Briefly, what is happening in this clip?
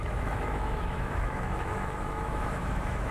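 Steady road traffic noise: the constant rumble of passing vehicles along a busy street.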